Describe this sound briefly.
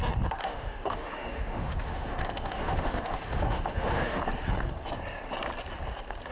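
Mountain bike rolling fast down a rough dirt singletrack: tyres running over dirt and stones, with the bike rattling and clicking over the bumps throughout.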